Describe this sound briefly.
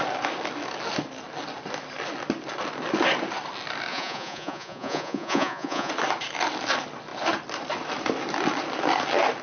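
260 latex modelling balloons squeaking, creaking and rubbing as hands twist and press them into petals.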